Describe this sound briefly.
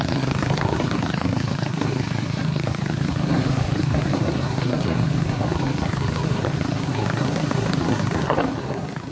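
Motorcycle engine running steadily while riding.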